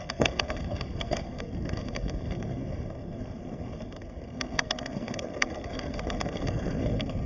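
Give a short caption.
Mountain bike descending a dirt and stony trail at speed: a low rush of wind and tyre noise over a point-of-view camera, with frequent sharp clicks and rattles from the bike jolting over roots and stones.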